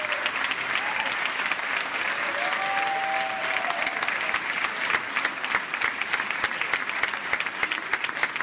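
Theatre audience and cast applauding, with a few cheering voices near the start and about two and a half seconds in. The clapping grows more scattered toward the end.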